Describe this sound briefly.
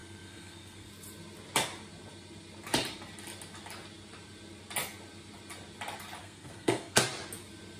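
Oil-fired boiler's pressure-jet burner running with a steady hum.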